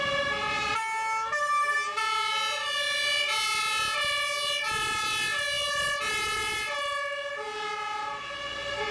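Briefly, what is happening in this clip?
Two-tone sirens of several fire engines sounding together at different pitches, each one alternating between a high and a low note.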